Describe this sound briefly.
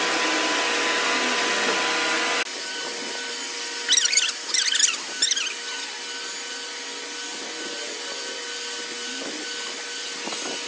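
Electric sanders running on a slab of cẩm lai rosewood, in several clips joined by abrupt cuts.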